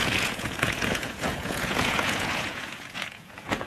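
Thin plastic sack rustling and crinkling as clothes are pulled out of it, loud at first and fading over the last second, with a couple of sharper crackles near the end.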